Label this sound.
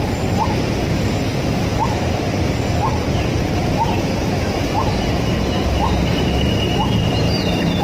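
bird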